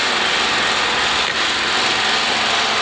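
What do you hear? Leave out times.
A running motor or engine makes a steady mechanical noise.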